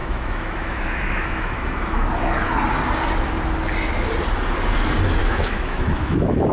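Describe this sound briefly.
Outdoor background noise: a steady low rumble of vehicle traffic.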